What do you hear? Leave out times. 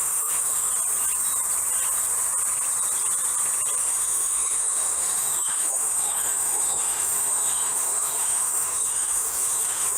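A steady, high-pitched insect chorus of summer woodland insects, with a weaker lower steady drone beneath.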